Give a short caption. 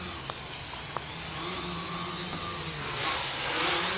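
MikroKopter quadcopter's electric motors and propellers running.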